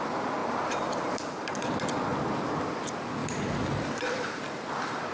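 Light metal clicks and ticks, about six scattered over a few seconds, as a small steel pick and the metal parts of a dividing head are handled and worked loose by hand.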